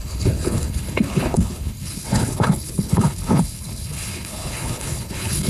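A run of sharp knocks and clatters of stone and wood, as a flat stone slab is set down on the rocks over a campfire and sticks are pushed in under it; one more sharp click comes near the end.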